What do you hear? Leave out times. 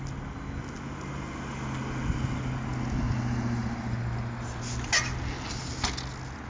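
A car driving past on the road.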